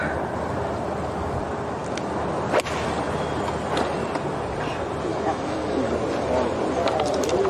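A golf iron striking the ball on an approach shot: one sharp crack about two and a half seconds in, over steady outdoor background noise.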